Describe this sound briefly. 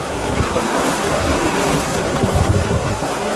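Small waves washing steadily onto a rocky, pebbly shore, with wind gusting on the microphone.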